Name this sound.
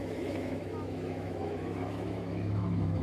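powerboat engine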